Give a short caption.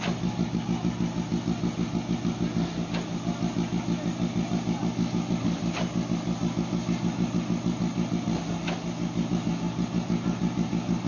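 ABJZ40C concrete mixer pump running hard.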